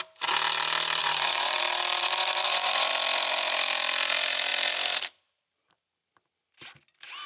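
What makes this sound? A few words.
cordless drill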